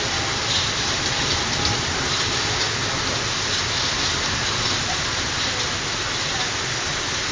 Metro trip from Republique to Rambuteau, Paris
Metro trip from Republique to Rambuteau. Some wind. Binaural recording.